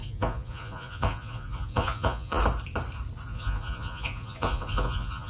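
Fingers mixing bsissa in a small ceramic bowl: soft rubbing and faint scraping ticks against the bowl, with one sharp clink about two seconds in.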